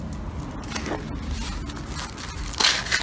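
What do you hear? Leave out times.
Green paper wrapping on a boxed tarot deck being handled and torn open. It starts as faint rustles.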